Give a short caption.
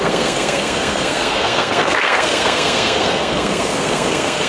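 Wind rushing over a helmet-mounted camera's microphone as a skier descends a spring snow slope.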